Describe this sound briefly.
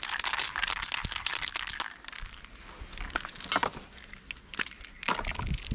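Aerosol spray-paint can hissing with a rapid crackle as paint goes onto a concrete wall.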